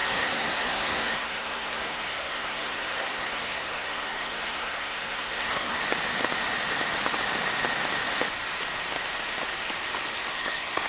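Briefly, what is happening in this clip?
Torrential rain pouring steadily on the rainforest, a dense even hiss of drops.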